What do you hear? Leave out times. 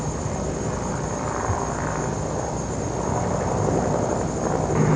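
Aircraft engine noise growing louder.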